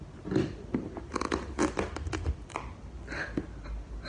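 Irregular short crackles and clicks of something being handled, crumpled or torn by hand, followed by a soft breathy whisper near the end.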